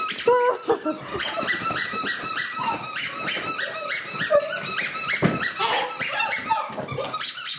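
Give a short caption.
Young puppies playing rough.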